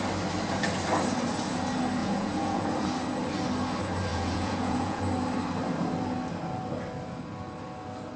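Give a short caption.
Lift car travelling in its shaft, heard from on top of the car: a steady mechanical hum with the rush of the car running along its guide rails and a few clicks and knocks.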